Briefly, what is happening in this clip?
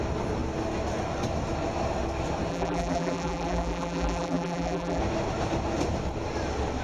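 Running noise of a HÉV suburban electric train heard from inside a passenger car while it travels: steady rumble of the wheels on the rails and the car body.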